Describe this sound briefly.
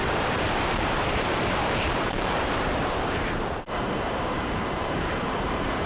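Heavy wind rushing over an RC plane's onboard camera in flight.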